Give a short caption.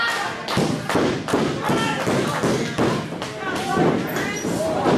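Wrestlers' feet and bodies hitting the wrestling ring's canvas.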